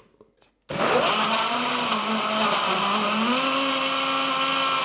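Power Mill power blender starting up suddenly about a second in and running hard on large chunks of raw pumpkin; its motor pitch dips and then steps up about three and a half seconds in. The chunks are not being pulled down into the blades on their own.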